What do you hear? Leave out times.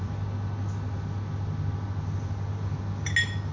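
Hard-boiled egg halves being set into a ceramic bowl. There is a faint tick or two.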